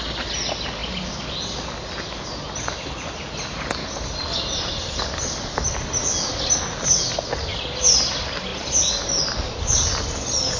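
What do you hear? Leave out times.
Spring dawn chorus.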